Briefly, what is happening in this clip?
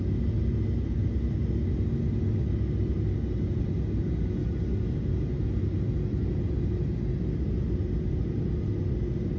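Cabin noise of a Boeing 737-800 on approach, heard near the wing: a steady, loud rumble of its CFM56-7B turbofan engines and rushing air.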